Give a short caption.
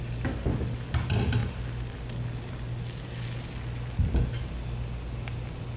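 Beaten egg mixture sizzling on a hot oiled electric griddle.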